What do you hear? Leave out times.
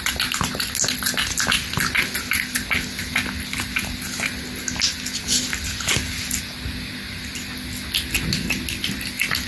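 A tabby kitten licking a lickable paste treat from a squeezed stick pouch.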